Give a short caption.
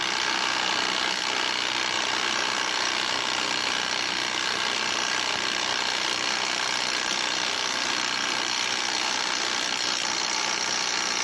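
Cordless mini impact wrench hammering a bolt in to press a pulley onto a power steering pump shaft. It gives a few short bursts.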